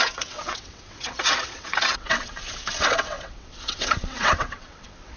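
Old rusty iron wheeled hand tool being lifted and moved, its metal parts clanking and scraping in a series of irregular knocks.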